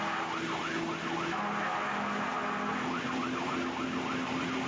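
Fire engine's siren sounding in quick rising-and-falling yelps, heard from inside the cab over the steady drone of the truck's engine; the yelping comes in two stretches, about half a second in and again about three seconds in.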